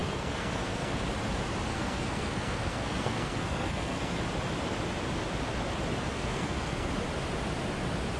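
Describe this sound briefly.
Mountain stream rushing over boulders at the foot of a waterfall: a loud, steady wash of white water.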